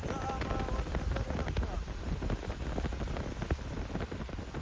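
Car driving on a snowy, slushy road, heard from inside the cabin: a steady low road rumble with frequent small clicks and crackles, and a brief voice-like sound right at the start.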